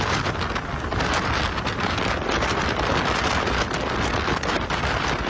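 Wind rushing and buffeting over a phone microphone, mixed with the steady sound of passing highway traffic.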